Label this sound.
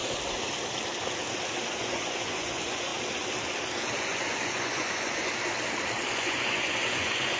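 river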